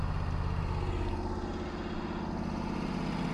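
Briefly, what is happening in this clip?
An engine running steadily.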